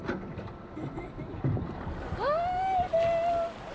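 Water sloshing and splashing close to the microphone at the surface, then, a little past halfway, a young child's drawn-out vocal call that rises and holds its pitch for about a second.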